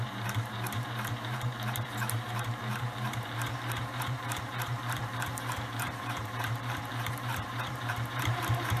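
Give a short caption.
Electric domestic sewing machine stitching a straight seam through fabric, its motor humming and the needle ticking in a rapid even rhythm.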